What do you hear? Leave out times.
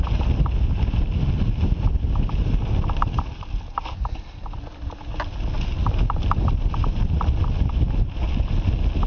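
Mountain bike riding fast down a dirt singletrack, heard close from the rider's camera.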